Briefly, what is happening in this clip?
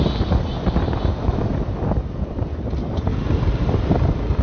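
Wind buffeting the microphone over the rumble of a vehicle moving along a street.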